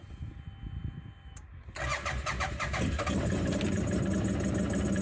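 CFMoto ZForce 800's V-twin engine started after a faint whine at key-on: the starter cranks about one and a half seconds in, the engine catches about a second later and settles into a steady idle. This is the first run on fresh oil after an oil change, to circulate it before checking the level.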